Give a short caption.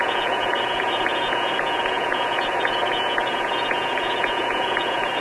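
Steady hiss and hum of a police cruiser's dash-camera audio.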